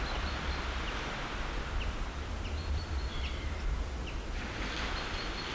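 Small waves softly washing onto a sandy beach. The wash eases off mid-way and swells again near the end, with faint, scattered bird chirps and thin high whistles.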